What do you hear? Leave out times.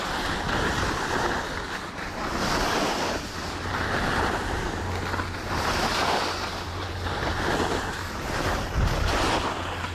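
Skis carving and scraping over packed snow through a series of turns, each turn a swell of hiss, with wind rushing over the camera microphone.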